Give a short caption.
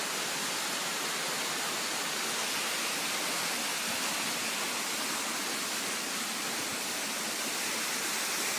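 Small waterfall rushing steadily over rocks into a creek, an even hiss of falling water.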